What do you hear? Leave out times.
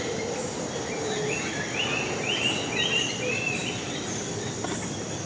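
Rainforest dawn chorus.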